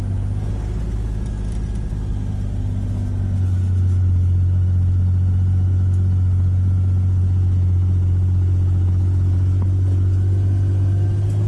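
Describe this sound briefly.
Side-by-side utility vehicle's engine running as it drives along a dirt track.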